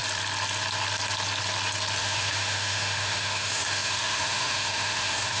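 Tofu cubes shallow-frying in a little oil in a small saucepan: a steady sizzle with fine crackling.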